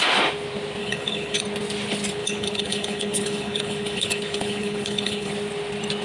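Small metallic clicks and clinks of hand wrenches being worked on the bolts of a Komatsu four-cylinder engine's cylinder head, scattered irregularly over a steady background hum. A brief loud noise comes right at the start.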